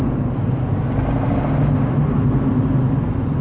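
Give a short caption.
Motorcycle engine running steadily on a rough road.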